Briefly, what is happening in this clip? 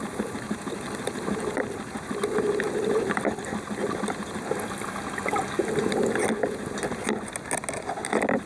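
Underwater sound picked up by a submerged camera: a steady muffled rush of water with many irregular sharp clicks and crackles scattered through it.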